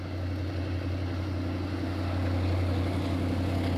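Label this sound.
freight train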